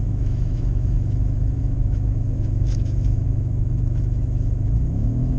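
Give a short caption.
1986 Pontiac Fiero GT's 2.8 L V6 running as the car is driven, heard from inside the cabin. Its pitch rises and falls a few times as the car speeds up and slows.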